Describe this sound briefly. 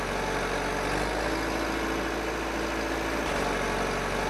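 Heavy-vehicle engine sounds running and idling in several spliced sections that change abruptly from one to the next.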